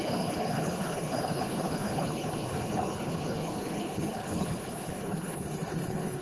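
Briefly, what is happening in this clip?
Aspiron CA006 canister vacuum cleaner running on carpet, a steady rushing noise with a motor whine.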